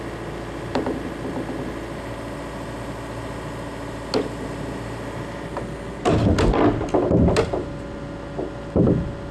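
Wooden knocks and heavy thuds of a timber-framed stud wall being stood up and knocked into place: single knocks at first, then a quick run of loud thuds in the second half and one more near the end.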